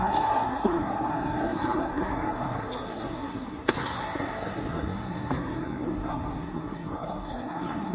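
Badminton rackets hitting a shuttlecock during a rally: a handful of sharp clicks, the loudest a crisp smack from an overhead shot about three and a half seconds in, over a background murmur of voices.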